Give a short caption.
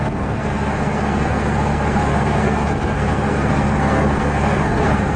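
1920 Locomobile Model 48's six-cylinder engine running steadily as the car cruises on the road, with wind and road noise in the open body.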